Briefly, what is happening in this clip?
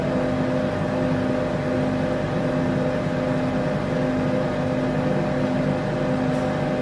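INFICON Ecotec E3000 helium leak detector running up: a steady machine hum from its pumps, with a faint whine from the turbomolecular pump rising slowly in pitch as the pump accelerates.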